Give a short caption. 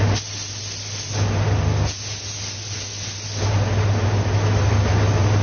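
Compressed-air paint spray gun hissing as it sprays paint, in long continuous passes.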